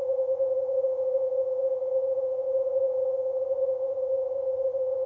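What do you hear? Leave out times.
Solfeggio tuning fork ringing a steady pure tone that slowly dies away almost to nothing.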